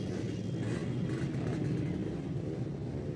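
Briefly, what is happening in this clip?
Many motor scooters and small motorcycles running together as a dense convoy passes, a steady overlapping engine drone.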